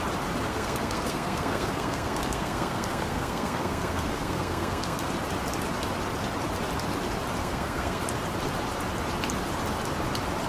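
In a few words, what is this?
rain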